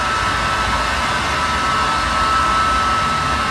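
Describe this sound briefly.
Steady rushing hiss of hotel room background noise.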